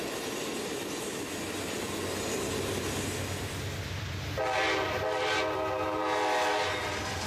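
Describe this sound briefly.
Diesel locomotive chord air horn sounding long blasts.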